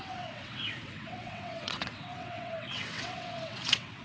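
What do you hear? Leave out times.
Birds calling.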